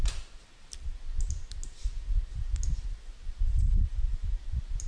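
Scattered clicks of a computer mouse, about half a dozen, over an uneven low rumble.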